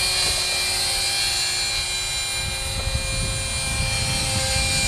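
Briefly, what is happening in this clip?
Matrix 250R electric flybarless RC helicopter in flight: the high whine of its motor and drive with the hum of the spinning rotor blades, holding steady at flight speed with small dips and rises in pitch as it flies circuits.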